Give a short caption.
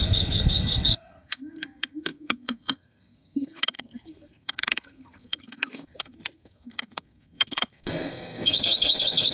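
Scattered sharp taps and clicks of a thin nail being pushed into a hard, dry model ground surface to make small holes.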